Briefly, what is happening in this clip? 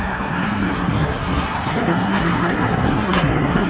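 Steady rumble of road traffic crossing the bridge.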